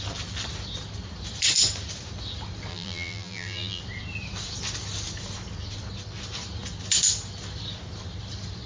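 Two sharp double clicks of a handheld dog-training clicker, about five and a half seconds apart, marking the puppy's nose touches. Faint bird chirps come in between.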